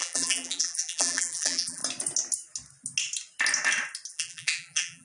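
Dried red chillies sizzling and crackling in hot oil in a steel wok, in irregular bursts, with a steel ladle stirring and clinking against the pan early on.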